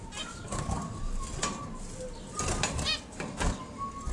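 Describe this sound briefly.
Small cage birds, zebra finches among them, calling in short repeated chirps with a few brief whistled notes, while wings flutter and sharp clicks come off the wire cage.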